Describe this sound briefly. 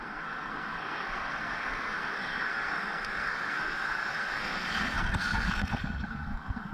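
Sea water sloshing and gurgling around a wading angler's body and the camera close above the surface.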